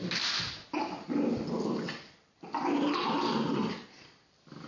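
Dogs growling in play during a tug-of-war over a rope toy, in about four rough bouts with short pauses between them.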